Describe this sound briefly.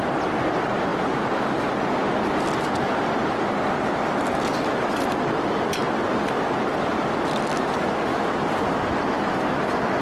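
Steady rush of river water flowing and lapping over the stones at the bank, with a couple of faint clicks.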